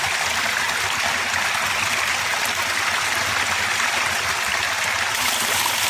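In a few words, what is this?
stream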